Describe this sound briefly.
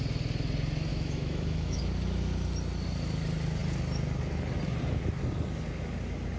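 Vehicle engines in slow traffic at close range, mainly diesel trucks, with a car passing.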